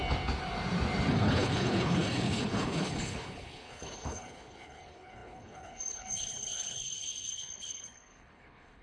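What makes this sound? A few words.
level crossing bell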